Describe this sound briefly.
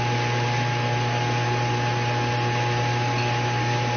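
Steady electrical mains hum, with fainter steady higher tones above it and no other sound.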